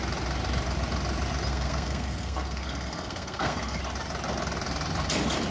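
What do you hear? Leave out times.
Sonalika tractor's diesel engine running steadily while it works a tipping trailer of soil.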